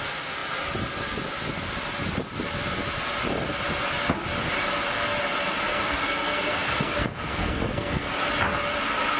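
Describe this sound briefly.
TRF SKR 2 twin-saw edging machine running and ripping boards, a loud steady saw noise with a few held tones. Several knocks come from boards being handled on the steel table.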